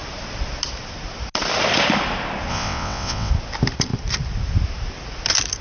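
A single shot from a Mosin Nagant rifle in 7.62x54R about a second in, with a long echo trailing after it. A few sharp clicks and knocks follow.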